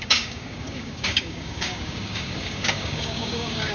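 Socket wrench being worked on the bolts of a truck leaf spring pack, giving sharp metallic clicks at irregular intervals, over a steady low engine rumble.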